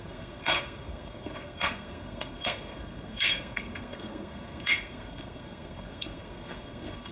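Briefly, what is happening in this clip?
Metal spoons clinking and scraping against steel plates and bowls as rajma is served onto rice.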